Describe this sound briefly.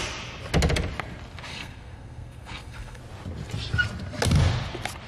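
Fiberglass cooler hatch in a boat's bow floor being opened and shut.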